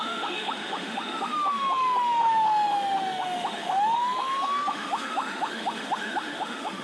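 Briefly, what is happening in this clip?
Siren wailing.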